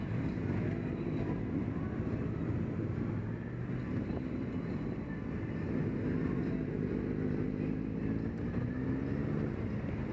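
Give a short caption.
Cruiser motorcycle engine running under way, heard from the rider's seat, its note rising and falling with the throttle.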